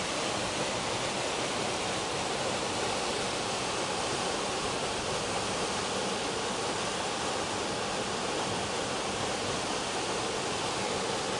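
Narrow waterfall pouring down a rock cleft into a pool: a steady rush of falling, splashing water.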